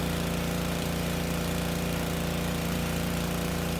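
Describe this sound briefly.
Yamaha PowerStroke 3100 PSI pressure washer's gas engine running steadily at close range while the spray wand is in use.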